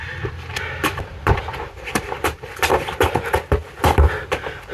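Ball touches from freestyle football juggling: irregular soft taps and thuds of a ball against feet, shins and shoes, with shoe scuffs on the paving, and a few louder thumps about four seconds in.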